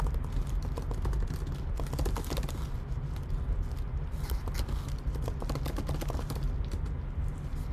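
Typing on a computer keyboard: irregular runs of key clicks, over a low steady hum.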